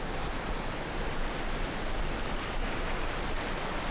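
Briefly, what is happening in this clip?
Steady rushing of a shallow river flowing over rocks.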